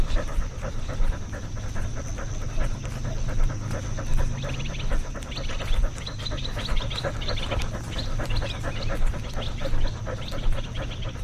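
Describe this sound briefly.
A dog panting rapidly and close up, picked up by a camera strapped to the dog's own body.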